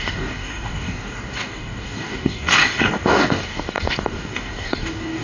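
Bean vines and dry garden leaves rustling and crackling. A loud rustle comes about two seconds in, then a run of sharp crackles and snaps.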